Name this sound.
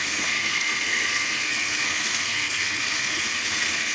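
food chopper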